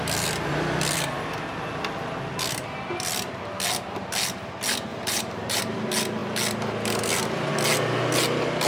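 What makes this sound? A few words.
screwdriver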